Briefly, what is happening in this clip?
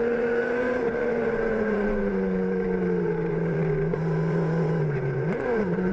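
Motorcycle engine under way, its revs rising and falling in long sweeps with a few sudden steps as the gears change.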